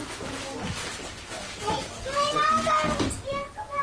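Visitors' voices, with a child's high-pitched voice calling out loudly for about a second, two to three seconds in.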